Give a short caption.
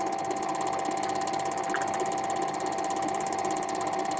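A standard 8mm cine projector running steadily: a constant mechanical whir with a steady tone, broken by a couple of short clicks.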